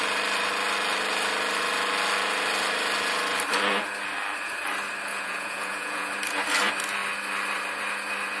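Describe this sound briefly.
A few handling knocks and clicks.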